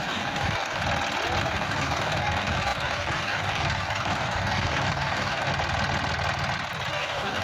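Sonalika DI-50 RX tractor's diesel engine running steadily as the tractor creeps forward.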